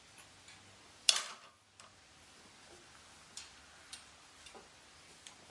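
Metal hand-tool work on a turbo oil-drain fitting: one sharp metallic click about a second in, then faint, light ticks roughly every half second.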